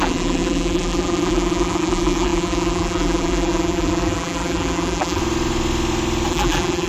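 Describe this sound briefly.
Steady machine hum of a running motor.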